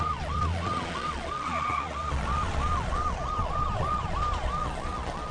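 Police car siren on a fast yelp, rising and falling about three times a second over the low rumble of car engines. It fades out near the end.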